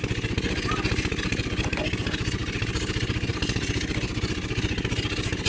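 A small engine running steadily at a constant speed, a rapid, even chugging, with a few faint light knocks over it.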